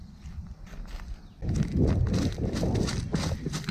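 Footsteps of a person walking quickly over grass and dry leaves, heard as quick rhythmic thuds with rumble from the moving action camera, getting louder about one and a half seconds in.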